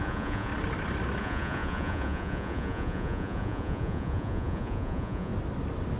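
City street background noise: a steady low rumble of road traffic and engines, with a faint high whine over it for the first three seconds or so.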